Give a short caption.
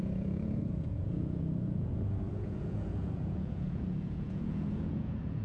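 Motorcycle engine running steadily while riding in traffic.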